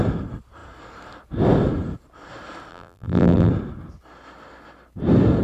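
A man breathing hard close to the microphone, about one breath cycle every two seconds: a loud breath followed by a quieter one, over and over, from the effort of walking on slippery, soft mud.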